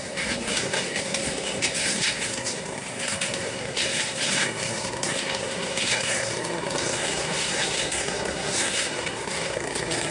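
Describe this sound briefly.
Backpack brush cutter's small petrol engine running at high revs while cutting weeds.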